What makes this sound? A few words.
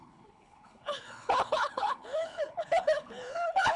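laughter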